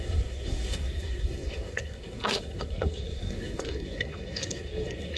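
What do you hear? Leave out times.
Hands sloshing and dabbling in shallow muddy water while picking up snails.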